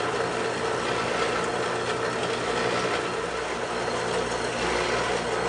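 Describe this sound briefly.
Metal-cutting bandsaw running, its blade sawing through thick rusty steel plate: a steady motor hum under the rasp of the blade in the cut.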